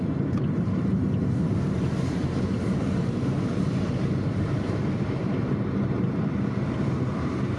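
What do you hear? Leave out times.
Steady low engine hum with road and wind noise inside a moving vehicle, holding at an even level throughout.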